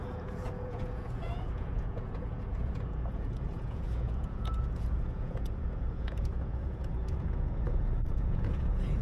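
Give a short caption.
Scattered clicks and light knocks of hands and a tool refitting parts in a car's engine bay, over a steady low outdoor rumble.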